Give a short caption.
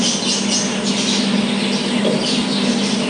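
Birds chirping and squawking, many short high calls in quick succession, over a steady low hum, heard through a television's speaker.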